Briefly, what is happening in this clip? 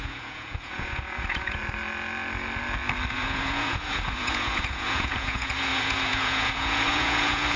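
Sport ATV engine running under way, its pitch rising in several long runs as it accelerates, over a steady rush of wind and road noise on the camera's microphone.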